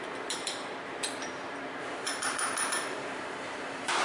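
Metal spoon clinking against small ceramic dishes: a few light clinks, then a quick run of about six around the middle, and a louder scraping knock near the end.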